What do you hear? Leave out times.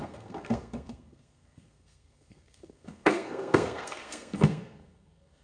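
Hard plastic body panels of a Peugeot Vivacity 3 scooter being unclipped and pulled off.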